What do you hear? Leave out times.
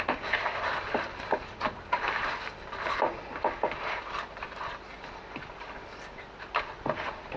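Thin, oil-coated potato slices being tossed by hand in a bowl: a continuous, irregular soft scraping and slapping of slices against each other and the bowl, with frequent short clicks.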